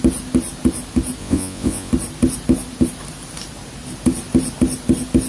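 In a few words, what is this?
colour pencil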